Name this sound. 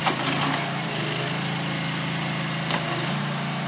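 backhoe engine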